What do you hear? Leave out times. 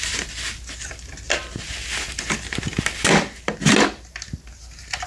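Upright vacuum being handled.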